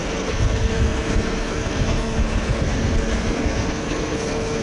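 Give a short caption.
Fully automatic hydraulic paper baler and its feed conveyor running: a steady mechanical drone with a faint hum of pump tones that swell and fade.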